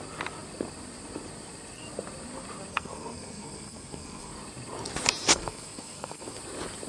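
Footsteps on stone and gravel with camera handling noise over a steady high hiss. Two sharp clicks come close together about five seconds in.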